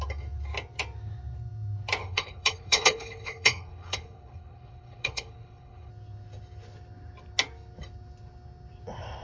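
Irregular metallic clicks and clinks of a wrench working a seized 7/16 brake line nut loose at a drum-brake wheel cylinder, with a short hiss near the end.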